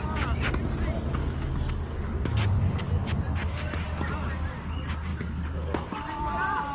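Tennis ball being struck by racquets during a rally: a few sharp pops at uneven gaps, the loudest about five and a half seconds in, over faint distant voices and a steady low hum.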